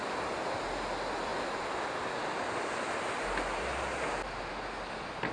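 Fast, forceful mountain stream rushing steadily down a rocky cascade.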